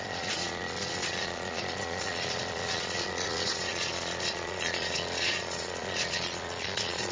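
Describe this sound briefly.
Backpack brush cutter's small petrol engine running at cutting speed while slashing grass and undergrowth, its pitch wavering a little under the load. Scattered sharp ticks sound through it.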